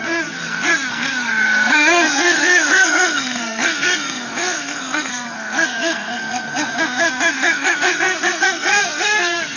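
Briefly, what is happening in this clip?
Radio-controlled truck's small two-stroke engine revving up and down as it is driven, its pitch rising and falling constantly.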